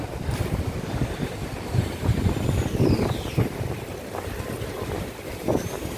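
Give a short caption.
Wind rumbling on a phone microphone, carried while walking.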